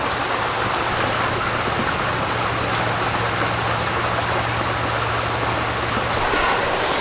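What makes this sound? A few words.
stream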